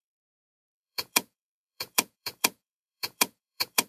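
Computer mouse clicking in quick pairs, five pairs in all, with dead silence between them.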